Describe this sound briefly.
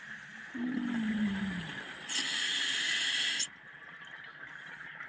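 Underwater recording of a scuba diver breathing.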